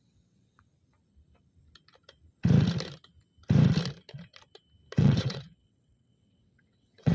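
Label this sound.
pull starter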